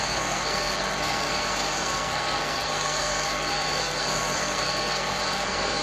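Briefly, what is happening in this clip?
Night insects chirping faintly in steady, evenly repeated pulses at two high pitches, over a steady electrical hum.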